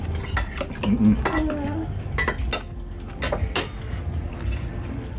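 Metal fork and spoon clinking and scraping against a glass bowl while noodles are stirred and lifted, a string of short, sharp clinks at uneven intervals.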